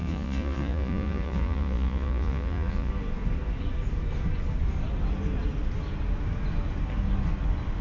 Saturday early evening at the Landwehrkanal, people passing-by, others gather along the canal, buskers playing, relaxed atmosphere
(log of the live radio aporee stream, iphone 4s, tascam ixj2, primo em172)
Berlin, 19 July 2014